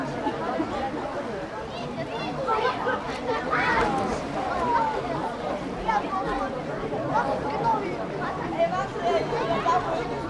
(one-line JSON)
{"title": "Open Air Bath, Neviges - open Air Bath, Neviges", "date": "2009-07-27 18:20:00", "description": "Saturday evening at the open air bath, Neviges", "latitude": "51.30", "longitude": "7.09", "altitude": "180", "timezone": "Europe/Berlin"}